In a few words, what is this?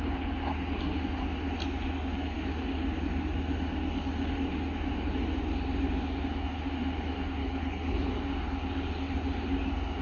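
horse hooves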